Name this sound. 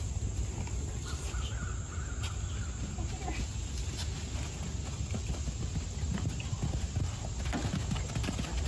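horse hooves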